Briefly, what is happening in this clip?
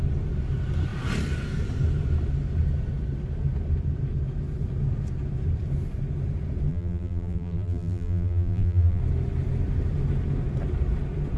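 Steady low rumble of a car's engine and tyres on the road, heard from inside the moving car.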